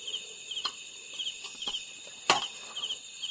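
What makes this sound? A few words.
crickets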